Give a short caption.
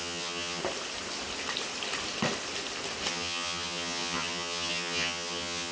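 Onions frying in oil in a metal pan, a steady sizzle, with a few sharp clicks of a wooden spoon on metal as pieces of goat liver are pushed off a tray into the pan.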